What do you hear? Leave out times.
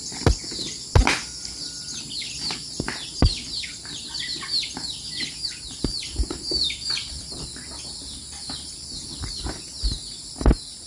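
Outdoor forest ambience.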